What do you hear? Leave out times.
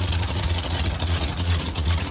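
Oldsmobile 403 V8 idling through a four-barrel carburettor.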